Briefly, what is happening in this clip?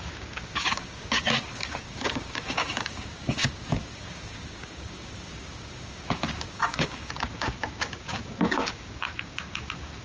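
Stiff yellow cardstock being folded and pressed by hand, faint: short clusters of paper crackles and soft taps come and go, with quiet gaps between.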